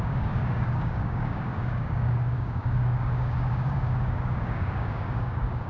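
Wind rushing over a helmet-mounted GoPro Hero9's microphone while cycling, mixed with tyre rumble on concrete and a steady low hum underneath.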